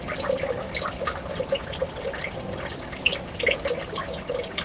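Water trickling and dripping, with many small irregular drips and splashes over a steady wash; it cuts in abruptly at the start.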